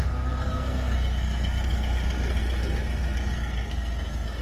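Komatsu propane forklift's engine running steadily as it tows a loaded boat trailer, a continuous low rumble.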